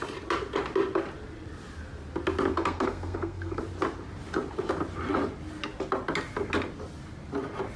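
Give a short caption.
Hard plastic clattering and clicking as a soda maker's plastic casing is handled and a CO2 gas cylinder is fitted into it: irregular knocks and taps.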